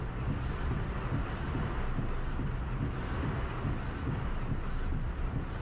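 Heavy rain and strong wind beating on a car's windscreen and body, a loud, steady rushing hiss over a deep rumble.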